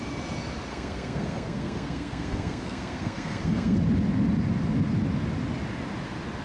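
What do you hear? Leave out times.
Wind buffeting the microphone over a steady low roar, with passing road traffic.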